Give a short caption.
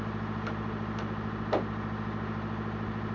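An engine idling steadily.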